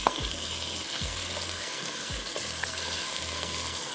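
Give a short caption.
Mutton frying in hot oil in a pressure cooker.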